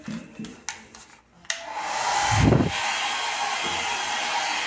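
A hair dryer switched on with a click about one and a half seconds in, then blowing steadily with a loud, even rush.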